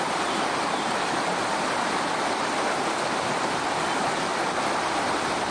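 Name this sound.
stream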